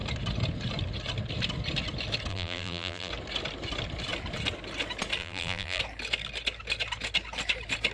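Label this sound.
diesel engine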